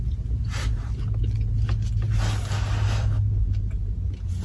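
A person chewing a mouthful of a bacon, egg and cheese breakfast sandwich on a soft bun: faint, close chewing with small mouth clicks over a low steady hum.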